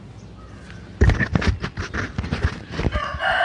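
A rooster crowing: a run of short, rough notes from about half a second in, then a held final note that breaks off sharply near the end.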